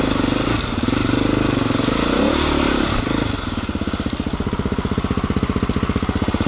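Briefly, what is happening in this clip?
Enduro dirt bike engine riding a rough forest trail, its revs rising and falling over and over as the throttle is worked.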